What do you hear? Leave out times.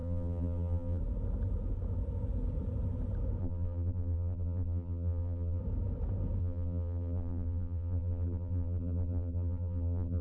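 Steady, loud wind rumble on the microphone of a camera riding on a road racing bike, deep and unbroken, with faint road and drivetrain hum beneath it.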